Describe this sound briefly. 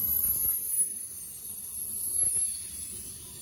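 CSX freight train's cars rolling past close by: wheels on rail with a steady rumble and a high hiss.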